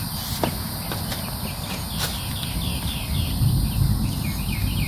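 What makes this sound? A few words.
insects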